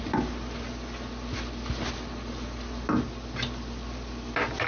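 Wooden spoon stirring a stew of saltfish and vegetables in a stainless steel sauté pan, knocking sharply against the pan four times, the last two close together near the end, over a faint steady simmer.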